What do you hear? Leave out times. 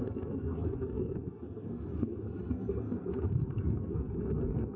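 Underwater sound picked up by a camera submerged in a freshwater spring: a steady, muffled low rumble and gurgle of moving water.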